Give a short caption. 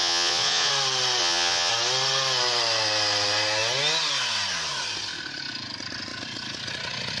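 Husqvarna 480 CD two-stroke chainsaw, freshly rebuilt with a new cylinder and piston, running at high revs while cutting through logs, its pitch dipping and recovering several times under load.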